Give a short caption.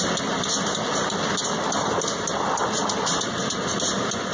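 Diesel freight locomotive's engine running steadily as the train rolls slowly past, heard from right alongside, with a quick, irregular ticking through it.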